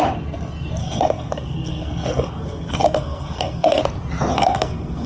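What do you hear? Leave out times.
Chewing on pieces of a fired clay kulhad.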